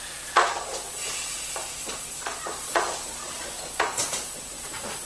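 A few sharp clicks and light knocks of things being handled on a tabletop, the strongest about half a second in, at three seconds and at four seconds, with fainter ticks between.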